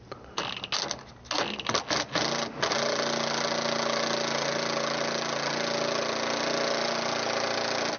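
Cordless impact wrench on its lowest setting driving the bolt of a rivnut setting tool, compressing a rivnut against the floor sheet metal. It runs in a few short trigger bursts, then steadily for about five seconds, stops briefly and runs once more near the end.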